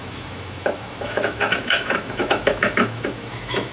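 A quick run of small, sharp clicks and taps as hard statue parts are handled and fitted together: a weapon piece being pushed into a figure's hand. The clicks start about a second in, are loudest near the middle, and die away near the end.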